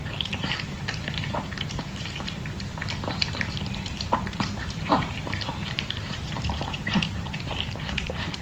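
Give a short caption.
A small dog eating soft food from a bowl: faint, irregular wet chewing and lapping clicks throughout, over a steady low hum.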